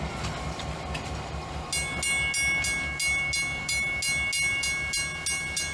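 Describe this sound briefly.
A passenger train rolling past a level crossing while the crossing bell rings steadily.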